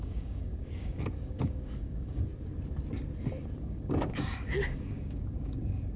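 Low steady rumble of a car's cabin with the engine running, with scattered light clicks and knocks and a short louder burst about four seconds in.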